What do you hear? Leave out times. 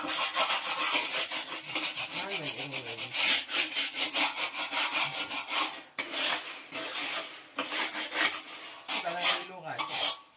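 Hands rubbing and working flour in a large aluminium basin: a dense, rapid scratching rasp.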